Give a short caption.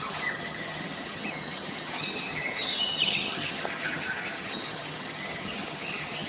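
Forest birds chirping: many short, high chirps follow one another throughout, over a faint steady background.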